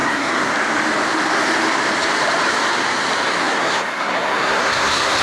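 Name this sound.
metro train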